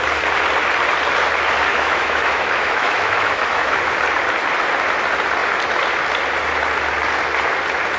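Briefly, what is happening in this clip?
Audience applauding.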